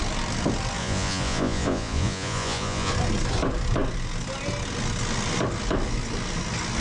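Constant loud rumble and rush of the hull at speed, heard inside the carbon cabin of an IMOCA 60 racing yacht, with irregular knocks and clicks through it.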